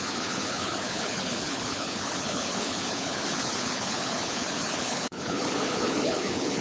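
Steady hiss and rush of falling water from an artificial waterfall, with faint children's voices in the background.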